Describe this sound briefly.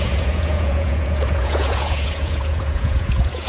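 Small waves lapping on a pebble shore under a steady low wind rumble on the microphone, with a few faint crunches of boots on the stones.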